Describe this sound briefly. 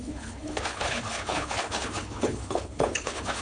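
Two-band badger shaving brush swirled over a lathered face, building shaving-soap lather.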